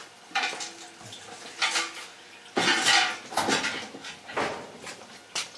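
Light knocks and clinks from wet laundry being handled inside the tub of a vintage Kenmore top-loading washer, about half a dozen spread over a few seconds, some with a short ring.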